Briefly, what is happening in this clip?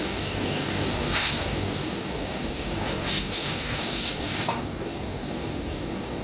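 Two blasts of compressed air from an air blow gun.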